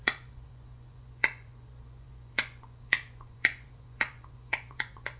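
Fingers snapping about ten times at an uneven pace, over a steady low hum.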